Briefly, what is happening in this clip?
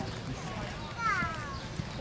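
Hoofbeats of a cantering horse on the sandy arena footing, with faint voices in the background.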